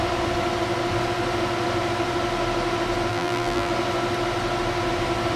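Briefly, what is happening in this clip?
Four Delta AFB1212SH 120 mm high-speed fans running at full speed (up to 3400 rpm) on a water-cooling radiator: a steady rush of air with a constant whine.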